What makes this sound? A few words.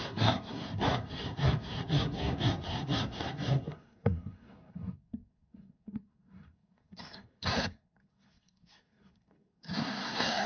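saw, drill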